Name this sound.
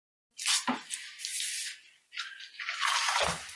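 book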